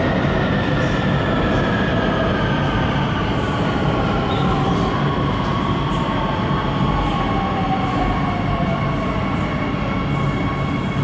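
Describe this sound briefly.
CRRC Changchun Type A metro train entering the station.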